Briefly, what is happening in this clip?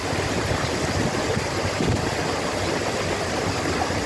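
Small waterfall splashing steadily down a rock cascade.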